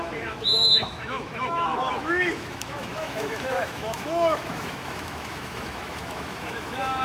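A short, high referee's whistle blast about half a second in, amid scattered shouts from players and spectators and the splashing of swimmers in the pool.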